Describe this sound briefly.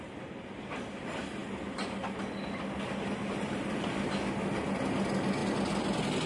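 Class M4 diesel-electric locomotive passing close by.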